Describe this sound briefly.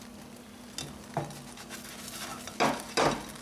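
A crepe frying and sizzling in a pan.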